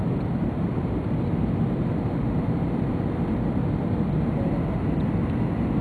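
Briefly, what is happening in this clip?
Steady cabin noise inside an Airbus A320 on final approach: engine and airflow rumble, even in level throughout, with a faint steady hum on top.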